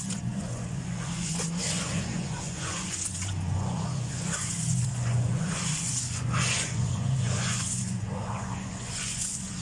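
Handfuls of wet grainy sand crumbling and falling into water in a basin, gritty splashes and trickles coming roughly once a second, then hands squishing the wet sand. A steady low hum runs underneath.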